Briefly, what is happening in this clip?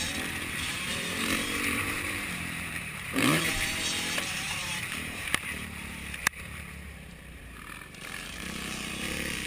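Dirt bike engine revving up and falling back again and again as it is ridden around a motocross track.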